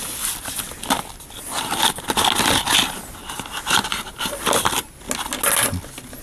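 Cardboard box and paper packaging being handled: irregular rustling, scraping and crinkling with sharp clicks as a mini tripod is slid out of its box. The loudest scrapes come about four and a half and five and a half seconds in.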